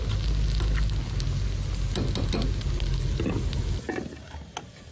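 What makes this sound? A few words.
rooster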